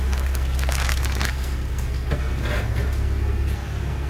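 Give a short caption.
Car tyre rolling over plastic felt-tip markers, cracking and snapping them in scattered sharp cracks, over the steady low rumble of the car's engine.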